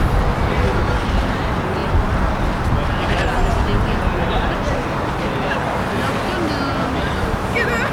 Soundscapes > Urban
20250312 JardinsMontbau Humans,A lot of noise
Urban Ambience Recording in collab with Narcís Monturiol Institute, Barcelona, March 2025. Using a Zoom H-1 Recorder.
A, Humans, Jardins, lot, Montbau, noise